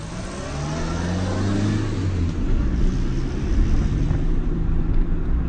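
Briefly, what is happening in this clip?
Car engine accelerating as the car drives across grass.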